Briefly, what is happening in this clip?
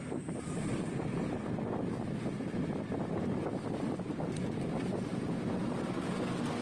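Steady rush of wind and vehicle road noise from riding along a paved road.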